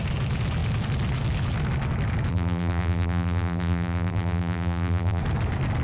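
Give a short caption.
Landini tractor engine running steadily under load while pulling a plough through the soil.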